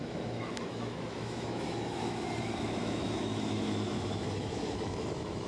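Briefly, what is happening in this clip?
Twin piston engines and propellers of an L-200A Morava light aircraft flying past, their pitch sliding as it passes.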